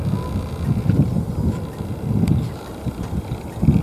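Low, uneven rumble of wind buffeting the camera's microphone, with a few faint bumps from the hand-held camera.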